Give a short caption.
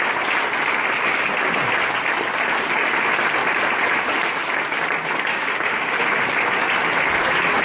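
Audience applauding.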